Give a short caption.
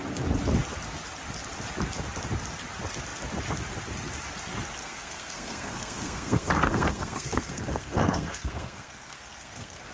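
Steady rain falling during a thunderstorm.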